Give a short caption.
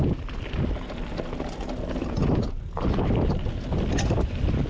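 Wind buffeting the microphone at riding speed over the rumble of a mountain bike's tyres on a dirt trail. The noise rises and falls in loudness as the bike moves along.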